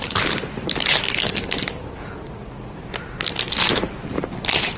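Close crinkling and rustling right at the microphone, in four short bouts with quiet gaps between.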